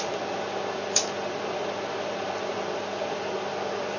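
Steady low mechanical hum, with one faint click about a second in.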